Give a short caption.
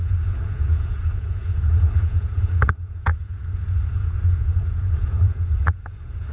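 Wind buffeting the microphone of a mast-mounted action camera on a windsurf rig sailing at speed, a heavy steady rumble, with water rushing under the board. A few thin clicks and brief dips break it now and then.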